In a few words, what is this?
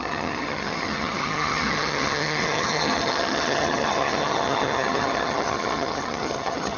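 model train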